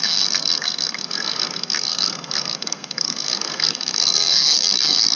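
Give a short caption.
Ultralight spinning reel being cranked to bring in a hooked fish, its gears giving a rapid, high-pitched ticking whir.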